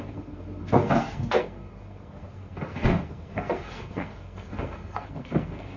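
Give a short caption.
Irregular clunks, knocks and rustling of things being handled and set down.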